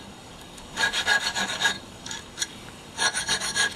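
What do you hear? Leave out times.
Small round file rasping back and forth across the spine of a steel knife blade, forged from a farrier's rasp and still annealed, clamped in a vise, cutting scallop notches. The filing comes in several runs of quick strokes with short pauses between, and a high ringing note from the steel in the longer runs.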